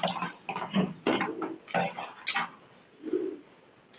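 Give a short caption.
Close-up eating sounds: a steel spoon clicking and scraping against a stainless steel plate as pasta is scooped up, along with chewing and mouth clicks.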